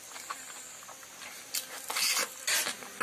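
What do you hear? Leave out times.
A person eating rice and fried chicken intestine with pork fat by hand: chewing and mouth noises that come in short, scattered bursts, with small clicks and quiet stretches in between.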